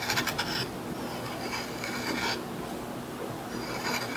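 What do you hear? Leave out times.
Carving gouge paring curls from a walnut board by hand.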